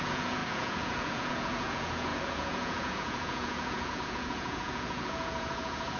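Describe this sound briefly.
Strong squall wind with gusts of about 12–15 m/s: a steady rush of air through the trees with low buffeting on the microphone.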